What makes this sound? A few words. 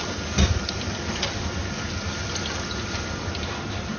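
kitchen utensil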